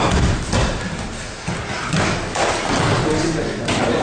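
Bodies landing on gym mats in a string of thumps as martial-arts students break their falls and roll during a self-defence demonstration.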